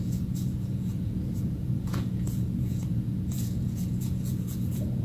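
Weiss Schwarz trading cards being sorted by hand, with faint scattered flicks and rustles as the cards slide against each other, over a steady low hum.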